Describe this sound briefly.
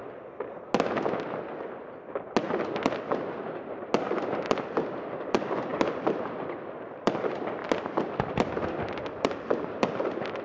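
Fireworks display: aerial shells bursting in a steady barrage.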